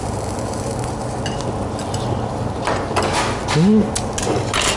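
Metal skewers clinking and clicking against the tabletop skewer grill, a few sharp clinks over the second half. About four seconds in comes the loudest sound, a short hummed "mm" from the eater.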